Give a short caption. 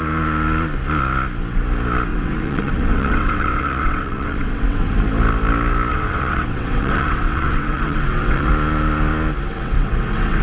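Quad ATV engine revving up and down on a gravel dirt track, its pitch repeatedly rising and falling with the throttle.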